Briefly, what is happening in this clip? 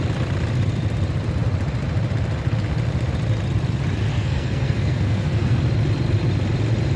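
Motorbike engines idling and running in slow, stop-and-go street traffic, a steady low hum with no break.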